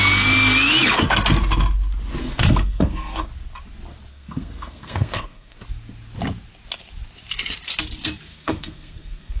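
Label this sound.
power drill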